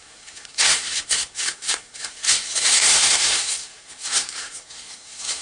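Rustling and scuffing handling noises, a quick run of short scrapes starting about half a second in and densest a couple of seconds later, as the painter's hand works with his materials off the canvas.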